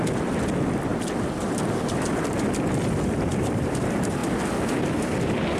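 Strong wind buffeting the microphone over the rush of surf, with footsteps on wet sand coming about twice a second.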